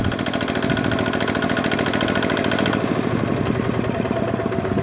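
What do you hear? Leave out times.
Single-cylinder diesel engine of a two-wheel walking tractor with steel cage wheels, running under load as it pulls through deep paddy mud.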